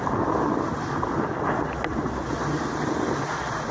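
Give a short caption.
Muffled rushing and splashing of surf water around a stand-up paddleboard riding a small wave, with wind buffeting the microphone.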